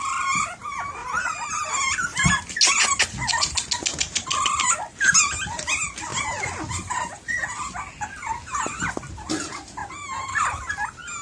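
Several young puppies yipping, whining and growling in high, squeaky voices as they tumble and play-fight, with a quick run of sharp clicks about three seconds in.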